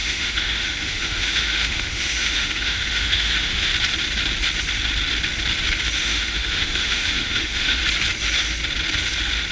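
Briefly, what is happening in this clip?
Inflatable boat under way on the sea: a steady rushing hiss of water and wind along the hull over a low rumble, with a few sharp ticks.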